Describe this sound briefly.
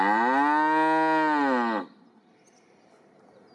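Cattle mooing: three long, drawn-out moos, the last the longest.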